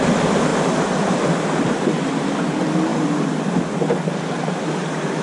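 Steady wind noise on the microphone over water lapping around a small fishing boat.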